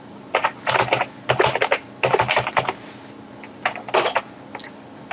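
Typing on a computer keyboard: several quick runs of keystrokes with short pauses between them, and one louder key press about four seconds in.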